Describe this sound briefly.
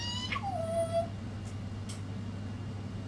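African grey parrot giving about five short whistled calls, most sliding down in pitch.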